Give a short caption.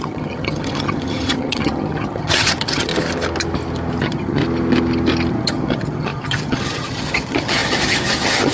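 Close-miked chewing of a mouthful of toasted sub sandwich, with scattered wet mouth clicks and smacks over a low steady hum.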